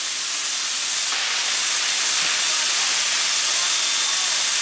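Steam locomotive hissing steam at the coupling end: a loud, steady hiss that grows louder about one and a half seconds in.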